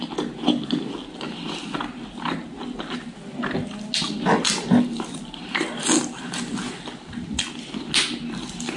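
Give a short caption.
Close-miked chewing and eating mouth sounds: wet smacks and sharp clicks as a mouthful of rice and fatty pork is chewed.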